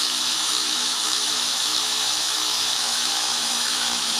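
Handheld cordless power tool running steadily at constant speed, driving down a bolt on a vacuum pump's mounting bracket.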